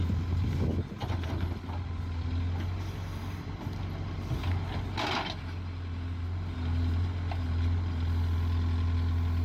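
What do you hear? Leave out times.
Diesel engine of a JCB 3DX backhoe loader running steadily under load as it digs with its rear bucket.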